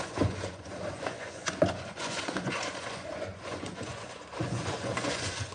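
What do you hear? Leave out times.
Cardboard boxes handled: a product box scraping and sliding against the inside of a cardboard shipping carton, with irregular rustling, flap flexing and sharp knocks of cardboard.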